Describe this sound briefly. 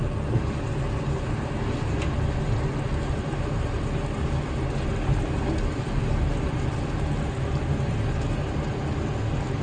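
Beef simmering in tare sauce in a small pan on a gas burner, bubbling and sizzling steadily over a steady low hum, with a few faint clicks.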